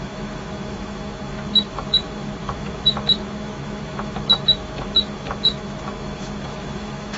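Keysight U1733C handheld LCR meter beeping as its keys are pressed: eight short high-pitched beeps, mostly in quick pairs, with faint key clicks between them and a low steady hum beneath.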